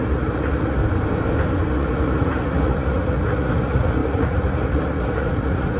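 Motorcycle engine running at a steady cruise, with wind rushing over the camera microphone.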